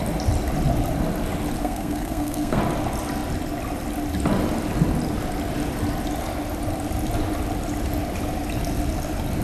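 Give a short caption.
Steady trickling of a small decorative water fountain over stacked stones, with a low steady hum and a few faint knocks.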